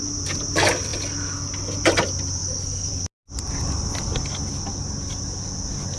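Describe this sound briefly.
Steady high-pitched drone of insects in the riverside forest.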